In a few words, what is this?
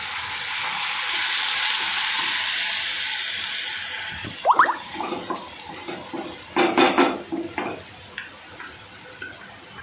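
frying food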